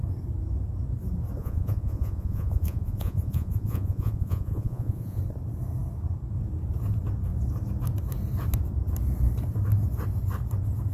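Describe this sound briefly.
Light scratching and small ticking sounds of hand work on leather for an axe sheath, over a steady low hum.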